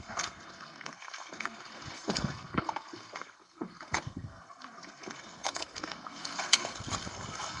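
Small boat on the open sea: water lapping and slapping against the hull, with wind on the microphone. Over this come scattered sharp knocks and handling noise as a fisherman hauls in a handline hand over hand.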